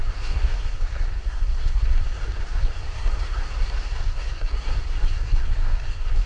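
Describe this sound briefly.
Spring-fed stream water rushing and splashing right at the microphone, a steady hiss over a heavy, fluttering low rumble.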